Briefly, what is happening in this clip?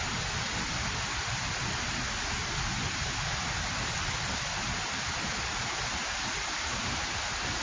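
Heavy rain falling steadily during a thunderstorm.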